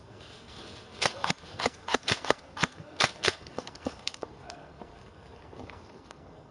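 Airsoft rifles firing single shots: about ten sharp snaps in two and a half seconds, then a few fainter ones.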